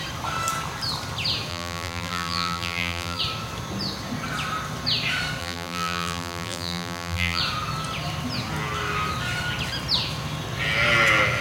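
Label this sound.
bird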